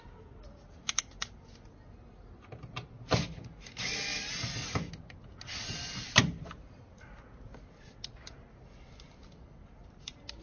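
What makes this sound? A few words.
cordless drill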